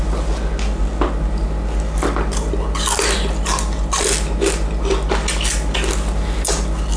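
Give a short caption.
Close-up wet eating sounds of ripe East Indian mango.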